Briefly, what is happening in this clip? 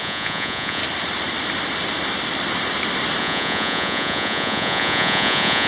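Paulina Creek Falls, a twin waterfall pouring over a rock cliff.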